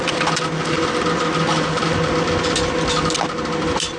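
Hand crimping tool closing on a connector pin, with two sharp clicks a little over three seconds in and about half a second apart, over a steady background hum.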